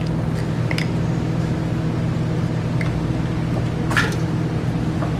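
Cooked lobster shell being cracked and pulled apart by hand, wet squishing with a couple of short sharp cracks, the loudest about three and a half seconds in, over a steady background hum.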